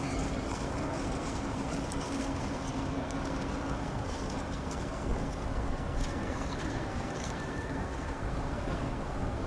cologne, main station, vorplatz, mittagsglocken - night ambience on square
Cologne main station, main square night ambience
(Sony PCM D50, internal mics)